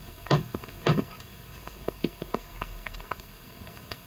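Biting into a piece of Hershey's milk chocolate and chewing it: a few sharp snaps in the first second or so, then fainter chewing clicks.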